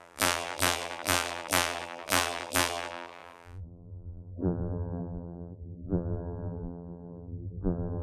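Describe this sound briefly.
Blank-firing pistol shots.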